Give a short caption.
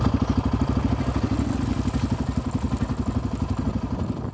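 Enduro dirt bike engines running under way.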